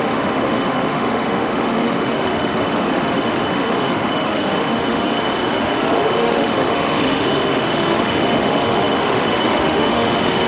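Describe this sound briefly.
E2-series Tohoku Shinkansen train moving along the platform: a steady rumble of wheels and running gear.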